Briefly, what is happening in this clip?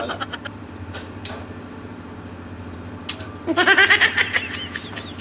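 Steady low machinery hum, with a few faint clicks as crab shells are cracked and picked apart by hand.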